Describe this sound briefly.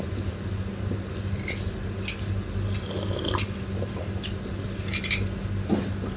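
Fork clinking and scraping against a plastic bowl as pasta is picked up.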